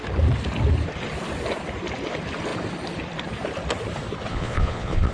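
Light water lapping against a small boat's hull, with a few faint clicks.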